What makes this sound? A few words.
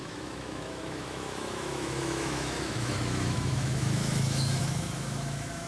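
car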